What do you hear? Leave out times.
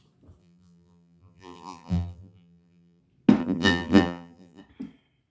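Mouth sounds of eating a fried rice hot dog and sipping warm milk from a cup.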